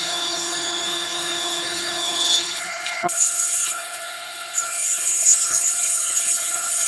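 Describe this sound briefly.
Table saw running with a steady whine.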